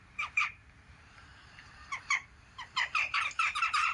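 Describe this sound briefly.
Recorded jackdaw calls played back from a bird app.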